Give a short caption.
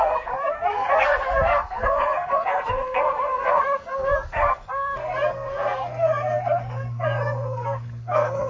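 A pack of rabbit-hunting dogs baying and yelping continuously, several voices overlapping, as they run a rabbit's track.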